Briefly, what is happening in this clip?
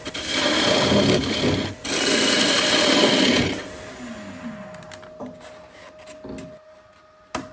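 Bowl gouge cutting a spinning wooden bowl blank on a wood lathe, taking repeated passes that each give a rough shaving hiss.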